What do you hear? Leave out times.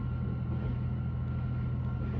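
Moving train heard from inside the passenger car, likely a diesel railcar: a steady low engine drone with even wheel-and-rail running noise, holding level throughout.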